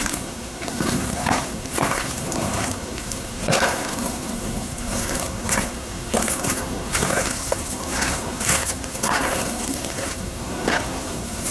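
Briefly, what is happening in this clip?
Chopsticks tossing and mixing jjolmyeon (chewy noodles with sauce, shredded vegetables and a crispy topping) on a plate: a continuous wet squishing and crackling rustle, broken by irregular sharp clicks of the chopsticks against the plate.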